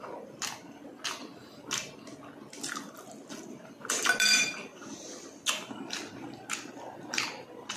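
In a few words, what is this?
chewing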